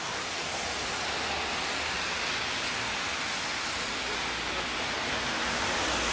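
Steady outdoor background noise: an even hiss with a low rumble underneath, growing slightly louder toward the end, with no voices.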